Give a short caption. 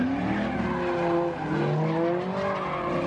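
Cars drifting and doing donuts on pavement: engines revving up and down, with tyres squealing and skidding.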